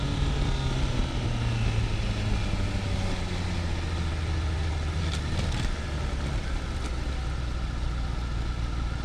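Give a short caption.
Motorcycle engine running on the move, its pitch rising and falling again and again with the throttle.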